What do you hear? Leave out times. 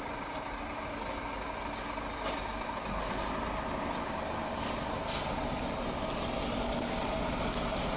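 Delivery lorry's diesel engine running with a steady low rumble, growing louder as the lorry is approached and passed close by.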